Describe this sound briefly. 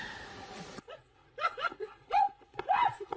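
A baby giant panda's sneeze.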